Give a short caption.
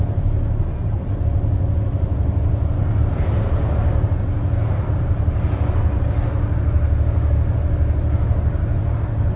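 Diesel engine of an International semi tractor with a MaxxForce 13 engine, heard inside the cab: a steady low drone with tyre and road noise while cruising.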